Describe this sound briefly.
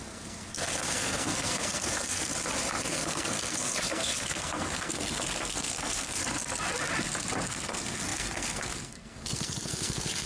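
Dense crunching and scraping noise with scattered clicks, typical of metal and glass being worked on a wrecked car.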